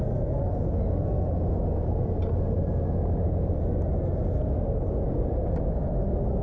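A steady, muffled low rumble with an indistinct murmur of voices mixed in.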